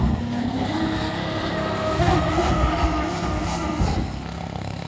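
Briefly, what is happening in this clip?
Radio-controlled fiberglass catamaran's motor running at speed across the water.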